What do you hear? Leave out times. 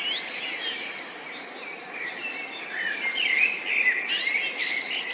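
Many small songbirds chirping and twittering together over a steady background hiss.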